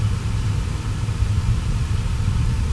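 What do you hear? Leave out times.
Outdoor wind buffeting the microphone: a low, fluttering rumble with no other distinct sound over it.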